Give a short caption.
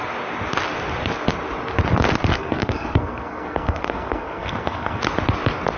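Irregular run of sharp taps and clicks while text is typed on an Android phone's on-screen keyboard, over a steady background hiss.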